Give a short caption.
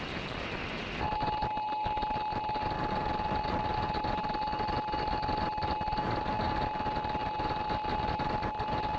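Emergency Alert System tornado-warning broadcast.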